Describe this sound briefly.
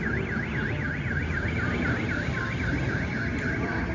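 Steady low rumble of an Airbus A320-214's CFM56 jet engines climbing out overhead, with a rapid high warbling tone running over it.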